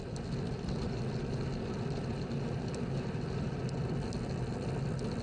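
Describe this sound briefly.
Steady wind rush on a bike-mounted camera's microphone and tyre hum from a road bicycle rolling at about 26 to 30 km/h.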